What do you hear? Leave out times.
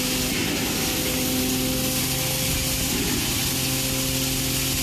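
Hammer mill (pulverizer) running steadily, grinding maize for cattle feed: a constant hum under a loud even hiss.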